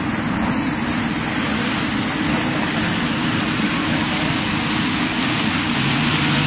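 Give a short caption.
Tour boat's engine running steadily as the boat gets under way, under a steady rush of wind and water that slowly grows louder.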